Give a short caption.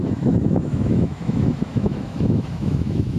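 Kintetsu 2013 series electric train pulling away from a station and running close past, with repeated knocks from its wheels on the rails.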